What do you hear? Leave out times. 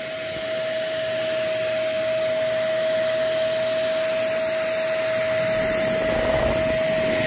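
Shark HZ600C Ultralight Pet Pro corded stick vacuum running, a steady motor rush with a high whine.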